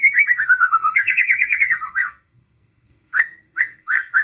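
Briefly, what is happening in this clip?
White-rumped shama (murai batu) giving its 'besetan' calls: several bursts of rapid, harsh, repeated notes, with single sharp calls and a few short high whistled notes between the bursts. These are the scolding phrases that keepers play to provoke other shamas into singing.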